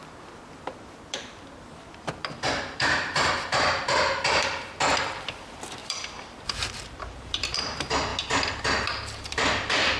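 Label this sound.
wrench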